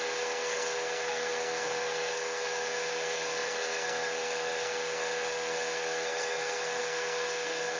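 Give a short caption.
Steady hiss and hum of a plank steam box running.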